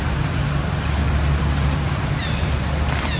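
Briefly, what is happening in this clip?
Woodland ambience.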